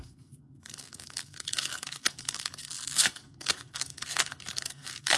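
Foil wrapper of a Panini Mosaic football card pack crinkling and tearing as it is handled and ripped open, starting about half a second in.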